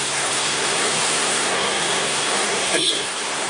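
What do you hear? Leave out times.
A car's tyres pushing through ankle-deep floodwater on a street, a steady wash of splashing water.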